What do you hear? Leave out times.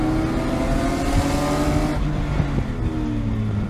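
BMW E46 M3 race car's S54 3.2-litre straight-six heard from inside the cabin under racing load.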